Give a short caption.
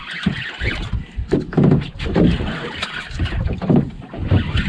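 Water slapping and knocking against a small boat's hull.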